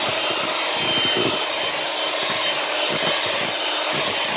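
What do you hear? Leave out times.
A spoon clinks and taps repeatedly against a small glass bowl while stirring.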